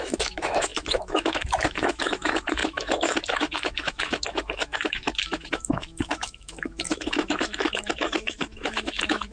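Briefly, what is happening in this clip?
A person chewing saucy brown beech mushrooms.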